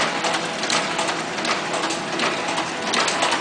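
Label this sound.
printing press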